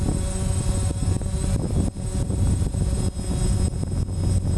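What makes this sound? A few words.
drone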